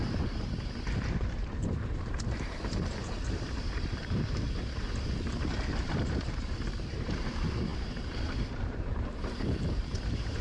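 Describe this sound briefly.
Downhill mountain bike descending fast on a dirt forest trail: wind buffeting the microphone over the steady rush of knobby tyres on dirt, with scattered clicks and rattles from the bike over the rough ground.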